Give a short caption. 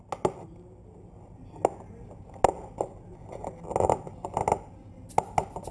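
Thin clear polycarbonate RC car body shell being handled and flexed while dried liquid mask is peeled off its inside, giving irregular sharp clicks, taps and crackles of the plastic.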